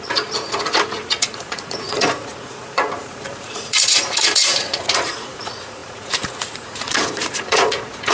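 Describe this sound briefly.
Steel parts of a charcoal smoker clicking and clanking as bolts are worked by hand through the firebox wall and leg bracket.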